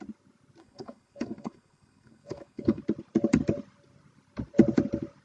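Computer keyboard being typed in short bursts of quick key clicks, with brief pauses between the bursts.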